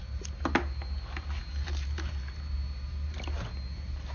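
A few sharp clicks and knocks as the vacuum coolant refill tool and its hose are handled over a plastic bucket of coolant, over a steady low hum.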